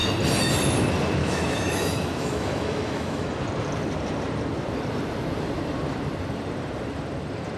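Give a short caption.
Freight train of autorack cars rolling past on a curve.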